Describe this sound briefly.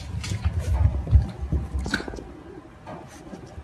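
French bulldog puppies' paws scrabbling and tapping as they play-fight, a run of irregular clicks, scuffs and soft thumps.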